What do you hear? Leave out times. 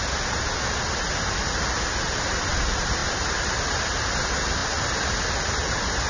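Water pouring over the tiers of a stepped stone cascade fountain and splashing into its basin.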